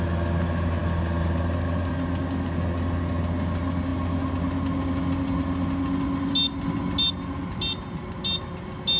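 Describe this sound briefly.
Kubota DC-93 rice combine harvester's diesel engine running steadily while cutting.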